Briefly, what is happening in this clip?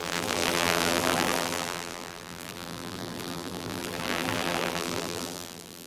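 Small surf breaking and washing up a sandy beach.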